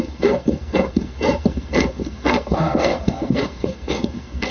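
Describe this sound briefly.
Hand screwdriver driving a snap toggle wall anchor into drywall in short twisting strokes.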